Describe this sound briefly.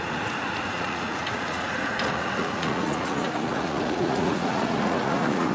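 Crinkling and rustling of a foil crisp bag being pulled and rummaged by a monkey, over a steady outdoor background noise, with a few faint short high ticks.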